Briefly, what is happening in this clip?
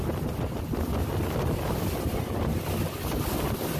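Wind buffeting the microphone over the rush and splash of choppy sea against a moving boat's hull: a steady, dense noise with no pauses.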